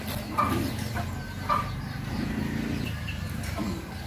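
Chickens clucking: a few short calls in the first couple of seconds.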